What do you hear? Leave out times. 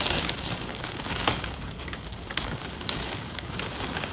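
Irregular crinkling and rustling handling noise, with sharp clicks and crackles scattered through it.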